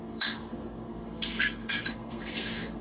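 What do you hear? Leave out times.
Spoon clinking and scraping inside a jar of amarena cherries in syrup as they are scooped out into a pot: a few sharp clinks with short scrapes between.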